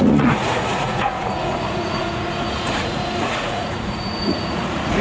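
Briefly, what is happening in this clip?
Track renewal train machinery running with a steady noise. Scattered metallic clanks and knocks sound over it, along with a few held whining tones.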